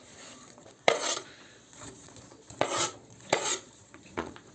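Sliced onions being scraped off a wooden cutting board into a metal baking tray: about four sharp scrapes and knocks of board and blade against the tray.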